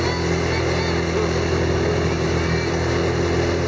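ATV engines running steadily at cruising speed, a constant low engine drone with no marked change in pitch or level.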